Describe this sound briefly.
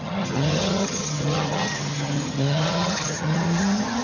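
Off-road competition vehicle's engine revving up and down again and again as the throttle is worked, over a steady noisy rush.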